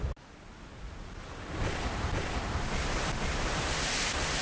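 Ocean surf: a continuous wash of waves that drops away suddenly just under half a second in and swells back up about one and a half seconds in.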